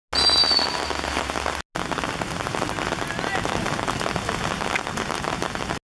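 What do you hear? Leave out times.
Heavy rain falling on an outdoor hard court: a steady hiss thick with small drop ticks, which breaks off for an instant several times.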